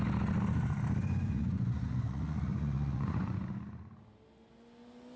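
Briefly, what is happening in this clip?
Loud motorcycle engine running and revving.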